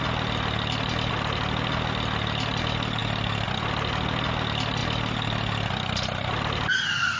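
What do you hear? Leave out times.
Tractor engine running steadily at a low, even hum.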